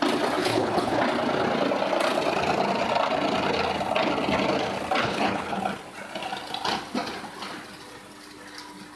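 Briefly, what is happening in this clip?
Wood pallet shredder running with a steady hum, breaking into loud shredding noise as pallets are fed in and chewed up.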